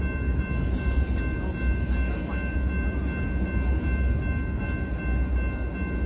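Union Pacific ballast hopper cars rolling past: a steady low rumble of wheels on rail, with a few steady high tones over it.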